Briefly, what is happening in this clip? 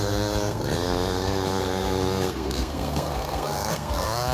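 A McCulloch 797 two-stroke chainsaw runs at full throttle while cutting through a large oak log. Its engine pitch sags and recovers several times as the chain loads up in the cut.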